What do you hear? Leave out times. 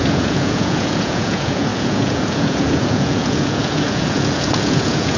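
Thunderstorm: steady, heavy rain with thunder rumbling in low swells.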